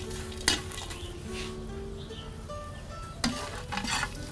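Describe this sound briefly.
Stir-frying in a wok: food sizzling while a metal spatula scrapes and clacks against the pan.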